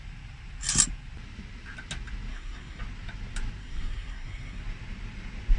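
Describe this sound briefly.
Metal teaspoon clinking against a glass of coffee.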